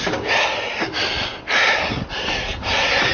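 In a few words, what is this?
breathing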